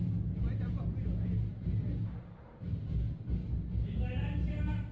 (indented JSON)
{
  "title": "淡水福佑宮, New Taipei City - Walking in the temple",
  "date": "2017-04-16 09:35:00",
  "description": "Walking in the temple, Firecrackers sound, temple fair",
  "latitude": "25.17",
  "longitude": "121.44",
  "altitude": "14",
  "timezone": "Asia/Taipei"
}